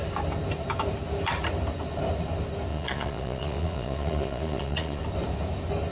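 Scattered light clicks and ticks of hand work on the screws and plastic housing of a minivan's front blower motor assembly, a few sharper than the rest, over a steady low hum.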